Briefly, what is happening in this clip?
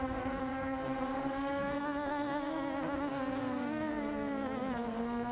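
QAV400 quadcopter's motors and propellers buzzing steadily, the pitch wandering up and down as the throttle changes.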